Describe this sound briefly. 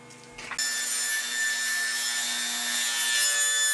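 Small cedar pieces knocking and clacking on the table saw's top.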